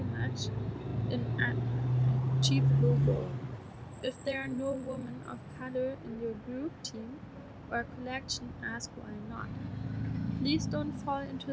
Tauentzienstraße, Berlin, Deutschland - Mobile Reading Room N°3 Postkoloniale Stadtgeschichte Berlins
The reading group Decol_IfKiK was distinguished by the fact that they read different narratives in certain places in Berlin, which for many represent an unknown connection with German colonialism. Places, houses, monuments receive new narratives for a more open discourse about our common colonial past.
at this site, the former News Agency for the Orient (NfO)
Shortly after the outbreak of the First World War in August 1914 was the following November, the founding of the News Office for the Orient (NfO) by the Foreign Office and the Politics Department in the Deputy General Staff. The stumbling block to founding the NfO was a proposal by the diplomat and archaeologist Max von Oppenheim. In order to weaken the enemy forces, especially the British and French, von Oppenheim proposed to stir up insurrection in the British and French colonies of the Near and Middle East.
Berlin, Germany, 10 November